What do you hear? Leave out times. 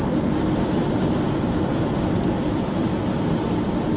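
Steady road and engine noise of a moving car heard from inside the cabin, a low even rumble that holds at the same level throughout.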